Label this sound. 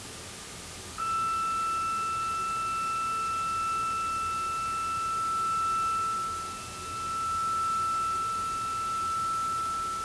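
loudspeaker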